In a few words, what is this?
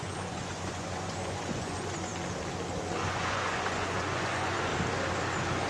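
rain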